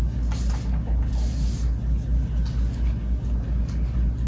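Steady low room rumble with no speech, and soft rustling of paper notes about half a second in and again around one and a half seconds in.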